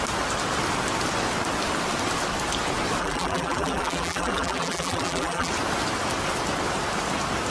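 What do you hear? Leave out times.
Steady rain falling, an even hiss dotted with scattered ticks of single drops.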